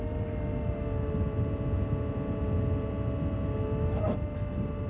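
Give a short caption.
Volvo EW160A wheeled excavator's diesel engine running under hydraulic load as the rotortilt and grapple move a stone, a steady drone with tones that shift slightly in pitch.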